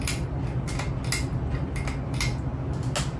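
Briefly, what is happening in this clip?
1987 Hunter Biarritz ceiling fan running on low speed: a steady low motor hum with a dozen or so light, irregular clicks.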